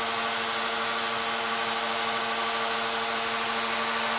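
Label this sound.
router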